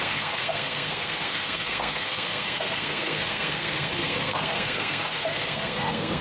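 Cockroaches frying in oil in a pan: a steady sizzle, with a few faint scrapes of a wooden spatula stirring them.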